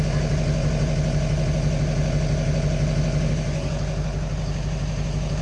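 Vehicle engine idling steadily, heard from inside the cab.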